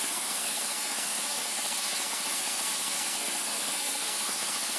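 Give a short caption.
Homemade table circular saw driven by a diesel engine, ripping a long thick wooden plank lengthwise. The engine and blade run steadily and loudly.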